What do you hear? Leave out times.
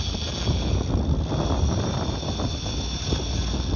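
Big-game trolling reel buzzing as a hooked wahoo pulls line off against the drag.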